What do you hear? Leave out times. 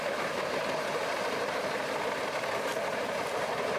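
Albach Diamant 2000 self-propelled wood chipper, its 770 hp six-cylinder engine running hard under load while the chipper cuts large logs into wood chips and blows them out.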